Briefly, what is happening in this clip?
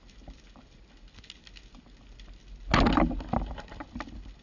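Underwater sound picked up by a speargun-mounted camera: a faint steady crackle of scattered clicks, with a few dull knocks of the gun being handled.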